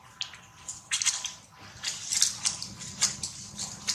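Irregular soft clicks and crackles, several a second, from a mother and baby long-tailed macaque lying close together on grass and dry leaves.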